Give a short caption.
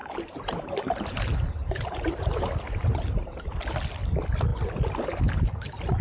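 Canoe paddles dipping and pulling through calm river water beside an inflatable canoe, with irregular splashing and dripping from the blades.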